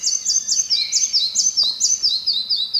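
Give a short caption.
Male red-breasted flycatcher singing.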